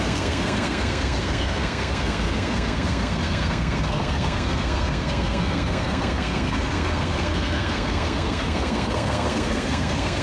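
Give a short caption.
Fouled Nathan P5 air horn on a Norfolk Southern AC44C6M locomotive, sounding a series of blasts for the crossing.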